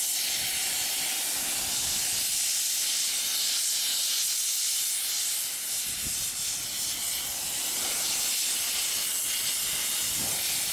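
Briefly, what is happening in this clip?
Steady loud hiss of steam venting from The Bug, a 15-inch-gauge miniature steam locomotive.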